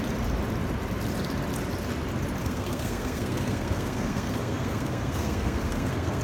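Steady low rumble and hiss of room noise, with a few faint ticks and no clear single source.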